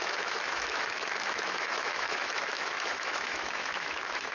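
Large audience applauding steadily, thinning out near the end.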